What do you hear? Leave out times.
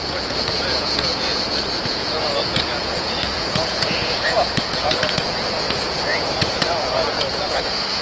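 Footballs being kicked and passed on a grass training pitch: sharp thuds at irregular intervals.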